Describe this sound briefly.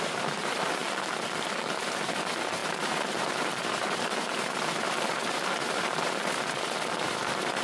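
Steady rain falling.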